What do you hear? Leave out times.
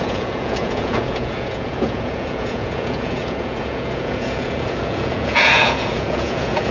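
A semi truck's diesel engine idling steadily, heard from inside the cab.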